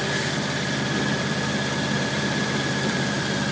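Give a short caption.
Yamaha VMAX1200's V4 engine running under way, heard from on the motorcycle.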